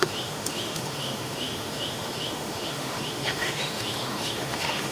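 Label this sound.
ambience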